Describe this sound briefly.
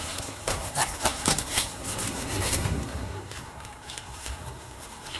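Kitchen knife cutting fruit on a board.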